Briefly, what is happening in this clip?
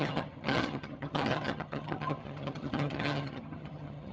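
Hydraulic tracked excavator working: its diesel engine runs steadily under load while the steel bucket scrapes and knocks through mud and broken concrete on the road surface, giving many sharp irregular clanks and scrapes.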